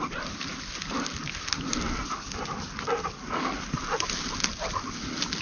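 Dry tall grass rustling and crunching under a hunter's footsteps, with faint sounds from a beagle working through the grass close by.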